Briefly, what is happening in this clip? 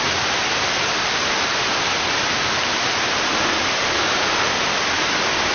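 Steady, unbroken rush of falling water from the Pistyll Rhaeadr waterfall.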